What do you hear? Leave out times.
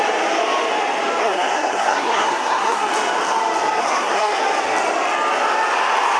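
Large indoor crowd of cage-fight spectators yelling and cheering without a break.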